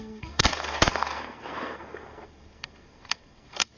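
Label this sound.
shotgun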